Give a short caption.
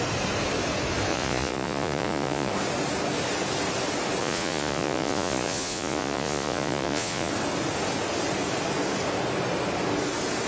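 Veneer splicer machine running: a steady mechanical hiss with a constant low hum.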